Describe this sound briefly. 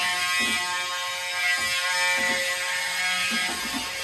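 A small electric motor or fan humming steadily.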